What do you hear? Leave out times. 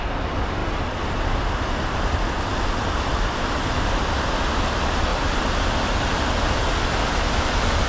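Fast mountain river rushing over rapids: a steady, even rush of water.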